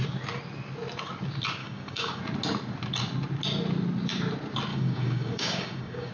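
Mouth-noise eating of fried dried fish (daing): chewing with a series of sharp clicks and crunches, roughly one every half second to second, over a low steady hum.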